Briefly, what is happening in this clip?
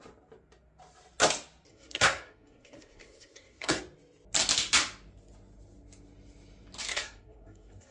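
Handling sounds of hard plastic parts and a vacuum-cleaner HEPA filter on a countertop: scattered sharp clicks and knocks.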